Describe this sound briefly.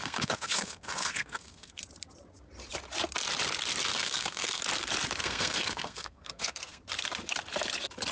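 Cardboard and plastic packaging being handled: a cardboard box torn open, and plastic snack wrappers crinkling.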